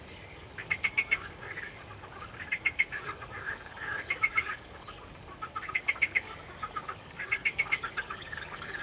Chemin des Ronferons, Merville-Franceville-Plage, France - Birds and frogs
Birds and frogs during the covid-19 pandemic, Zoom H3VR, Binaural.
Normandie, France métropolitaine, France, April 2020